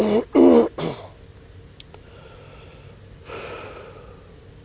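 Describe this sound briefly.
A person's voice.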